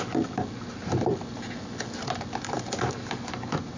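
Cured resin coasters being worked out of a flexible coaster mold: a run of small irregular clicks and crackles as the mold is bent and the resin pulls free, with sharper snaps just after the start and about a second in.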